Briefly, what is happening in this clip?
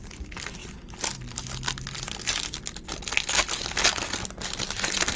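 Foil trading-card pack wrapper crinkling as it is torn open by hand.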